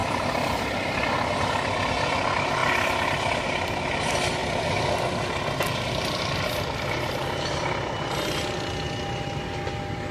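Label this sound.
passenger train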